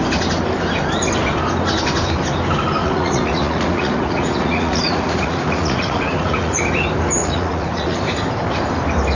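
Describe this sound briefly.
A flock of small finches chirping and twittering, many short high calls overlapping.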